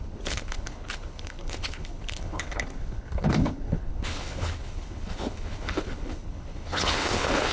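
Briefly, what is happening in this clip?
Bed linen rustling as a sheet and a quilted comforter are spread out and smoothed over a bunk, in a long run of swelling swishes.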